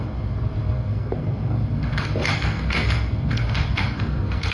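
Sharp plastic clicks and taps from handling a blue plastic toy revolver and loading a suction-cup dart into it, about eight in an irregular string starting about two seconds in.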